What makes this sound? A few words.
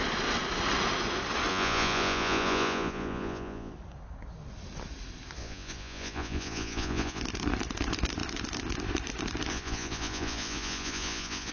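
firework fountain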